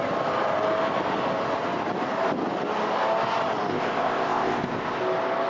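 Fireworks display heard from afar: a steady rushing noise with faint drawn-out whistling tones, and one sharp crack about two seconds in.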